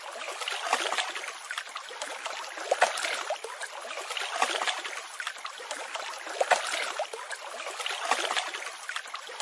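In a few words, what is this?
lake waves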